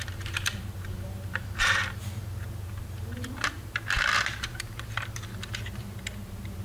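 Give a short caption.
Toy vehicles clicking and clattering as they are handled and lifted out of a wicker basket, with two brief scraping rustles, over a low steady hum.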